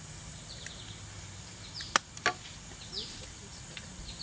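Two sharp knocks about a third of a second apart, a little past the middle, over faint repeated chirps that fall in pitch, typical of small birds.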